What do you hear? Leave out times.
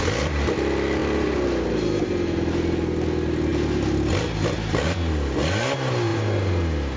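Small car's petrol engine, back on regular engine oil after a test run with WD-40 in the crankcase, running at a raised idle.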